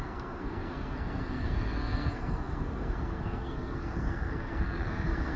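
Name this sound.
model airplane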